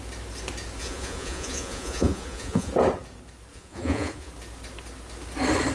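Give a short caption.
A spoon clinking and scraping against glass bowls as whipped cream is scooped and dropped onto a trifle.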